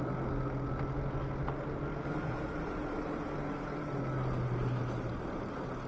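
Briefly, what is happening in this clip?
Electric bike on the move: steady wind and tyre rush on the handlebar microphone, with a faint electric motor whine that drifts in pitch with speed.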